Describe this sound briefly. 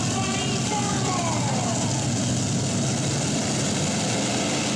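Modified pulling tractor with several supercharged engines wound up from a low run to full throttle.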